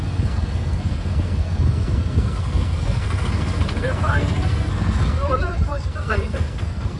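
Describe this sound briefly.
Street traffic noise.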